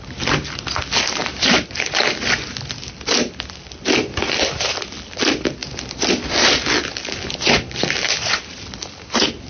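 Thick purple slime studded with small foam beads being squeezed, stretched and pressed by hand, giving a string of short crackling pops, one or two a second.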